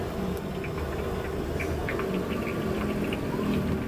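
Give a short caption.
Battered tempe deep-frying in a wok of hot oil, sizzling with scattered small pops, over a steady low rumble.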